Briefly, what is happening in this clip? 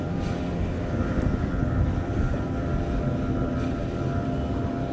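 An engine running steadily: a low rumble with a constant hum over it that does not change in pitch, with wind buffeting the microphone.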